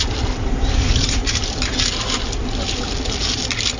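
A metal ladle stirring a pot of freshwater clams in broth, the shells clattering and clicking against each other and the pot in quick, irregular strokes.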